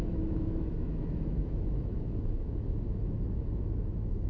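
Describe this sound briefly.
2017 Mazda3's 2.0-litre four-cylinder with six-speed automatic, heard from inside the cabin: a low rumble with the hazard lights ticking.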